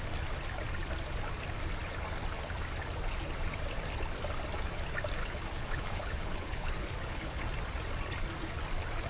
Ambient recording from creek in Laumeier Sculpture Park.